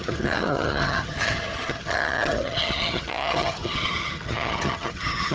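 Hard breathing of a person pushing a mountain bike up a steep dirt climb: several loud breaths about a second apart. Short scuffs and clicks from feet and the pushed bike come between them.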